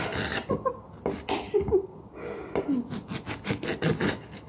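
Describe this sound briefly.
Serrated knife sawing back and forth through a lemon on a cutting board, a quick, uneven run of short rasping strokes as it is cut into slices.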